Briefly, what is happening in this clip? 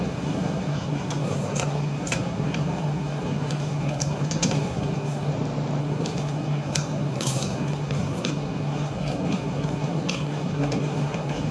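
Close-up eating sounds: a man chewing a mouthful of rice and fried fritters.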